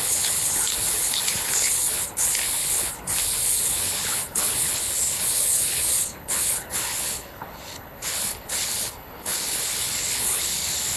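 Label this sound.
spray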